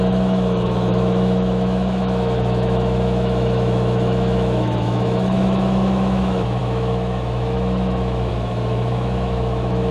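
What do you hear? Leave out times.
Compact loader's engine running steadily at working revs while it collects leaves with its front collector attachment, with a wavering whine riding over the engine note.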